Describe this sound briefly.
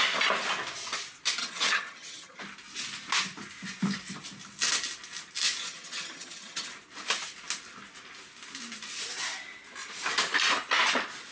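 Grey plastic sewer pipes and fittings being handled and fitted together: irregular clicks, knocks and scraping of plastic on plastic.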